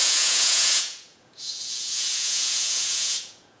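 Compressed air hissing out of a homemade compressor's fire-extinguisher air tank through a hand-opened release valve, venting the tank's pressure. The hiss stops about a second in, starts again after a short pause, and stops again shortly before the end.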